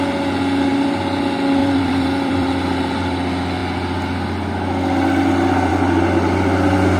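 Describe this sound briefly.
Tata Hitachi excavator's diesel engine running steadily through a dig-and-load cycle into a tipper truck.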